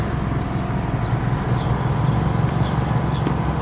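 Steady car cabin noise heard from the back seat: a low, even engine hum with a haze of road and air noise.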